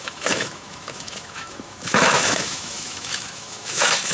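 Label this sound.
digging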